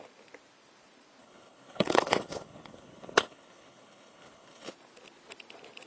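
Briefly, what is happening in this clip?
Small mechanical clicks and crackles from a model railway layout, as servo-driven plastic gates on a model factory close.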